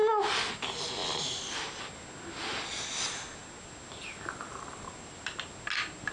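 A young child's vocal play: a short hummed note at the start, then soft breathy hissing mouth noises. In the second half come several sharp clicks and taps of plastic toys being handled, the loudest about five and a half seconds in.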